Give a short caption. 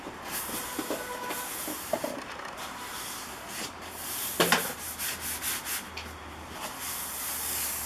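Wide bristle brush scrubbing wet paint across a large sheet of paper, a steady rubbing, with a few sharp knocks.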